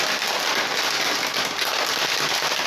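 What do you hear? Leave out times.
Plastic crisp packaging crinkling and crackling as it is handled and opened: a dense stream of small crackles.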